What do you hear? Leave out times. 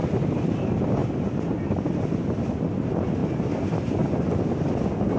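Wind buffeting the microphone on the open deck of a moving ferry at sea, a steady, dense low rush without any distinct tones.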